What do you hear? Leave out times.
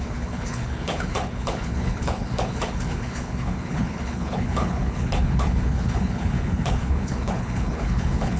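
Outdoor storm ambience.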